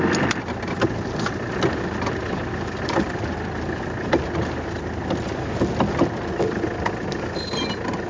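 A vehicle's engine running as it drives slowly over rough ground, with scattered knocks and rattles from the cab. A short high squeak sounds a little before the end.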